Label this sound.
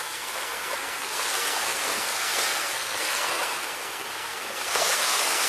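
ocean waves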